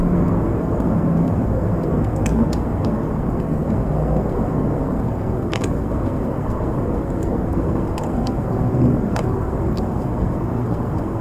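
European hedgehog eating dry kibble close up: irregular, crisp crunches and clicks as it bites and chews the pieces.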